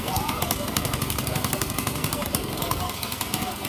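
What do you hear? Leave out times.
Small 7 hp racing-boat engines running steadily at idle, a continuous low drone with a rapid fine pulse.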